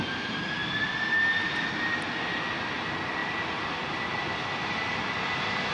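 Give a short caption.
Boeing 737-700's two CFM56 turbofans spooling up to takeoff thrust.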